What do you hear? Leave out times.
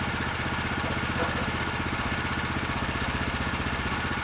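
Woodland Mills HM126 portable sawmill's gas engine idling steadily, not cutting.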